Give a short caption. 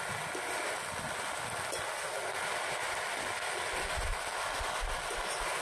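Food sizzling in hot oil in a pan.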